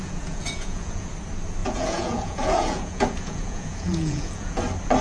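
Hot water being poured into a pan of simmering misal gravy, a splashing pour that comes in spells, strongest about two seconds in and again near the end, over a steady low hum.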